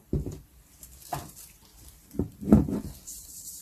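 A few brief soft knocks and handling sounds as a spoonful of minced garlic goes into a glass mixing bowl of greens and the garlic container is set down. The loudest knock comes near three seconds in.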